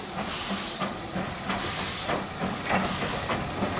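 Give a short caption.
Steam locomotive hauling a train, heard from the carriage behind it.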